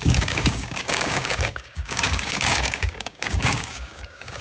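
Plastic mailer bag rustling and crinkling as it is handled, in bursts with short breaks.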